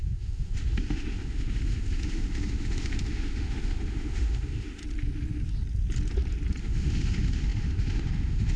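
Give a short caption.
Wind buffeting a GoPro Hero 5's microphone on a mountain bike descending a dirt trail, mixed with the rumble of tyres rolling over dirt and gravel. Loud and continuous, thinning briefly a few times.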